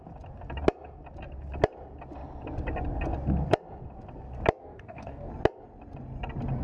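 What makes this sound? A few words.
drumsticks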